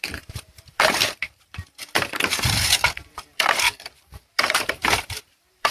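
Clay roof tiles clattering and wooden roof battens cracking and scraping as they are pulled apart by hand, in short irregular knocks with brief gaps between them.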